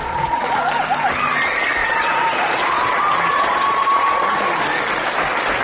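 Audience applauding, with some cheering voices over the clapping.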